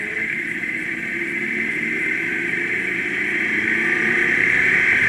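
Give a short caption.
Motorcycle riding, heard from the rider's seat.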